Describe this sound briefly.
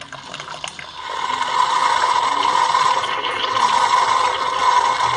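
Keurig K-Café single-serve coffee maker brewing, coffee pouring in a thin stream into a mug with faint crackling and fizzing.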